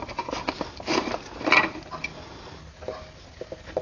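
Plastic canister oil filter housing cover on a Mercedes C300 being unscrewed by hand and lifted off its housing: a few light clicks and scrapes of handling, the loudest about a half and one and a half seconds in.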